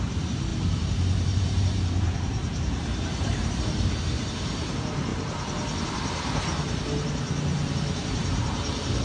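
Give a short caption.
Several cars and a truck drive slowly past one after another with their engines running at low speed.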